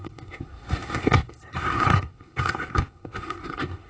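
Paper crinkling and rustling in irregular bursts inside a drawer, stirred by a Siamese cat hidden among the contents. The loudest burst comes about two seconds in.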